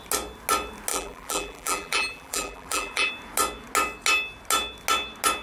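Hand hammer striking a red-hot bar hard on an anvil in a steady rhythm of about three blows a second, each blow leaving a short metallic ring. The smith is rolling the thin flattened end of the bar into the socket of a forged arrowhead.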